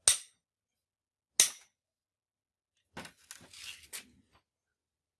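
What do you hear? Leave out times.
Hammer striking a steel socket-wrench bar to break loose a bolt on an old truck air compressor's drive gear.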